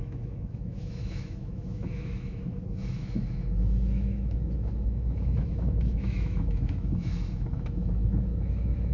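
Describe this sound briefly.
A car driving on a dirt road, heard from inside the cabin.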